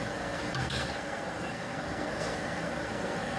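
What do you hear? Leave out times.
Steady background hum of a crepe stall.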